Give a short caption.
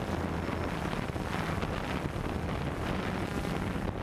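A drone's motors and propellers whir steadily, picked up by the camera on the drone itself. Heavy wind buffets the microphone over a low, even motor hum.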